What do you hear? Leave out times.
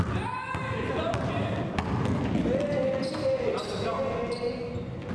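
A basketball being dribbled and bounced on a gym floor, each bounce a sharp knock that echoes in the large hall, over players shouting and calling out on the court.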